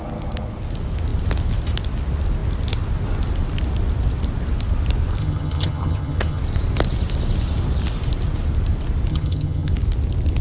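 Wood fire burning in a small metal twig stove: a steady low rumble with irregular sharp crackles and pops, the loudest about six seconds in.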